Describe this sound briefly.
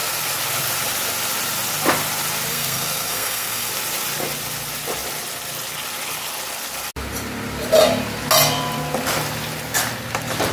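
Oil sizzling steadily in a pan as a tempering of shallots, dried red chillies and curry leaves fries.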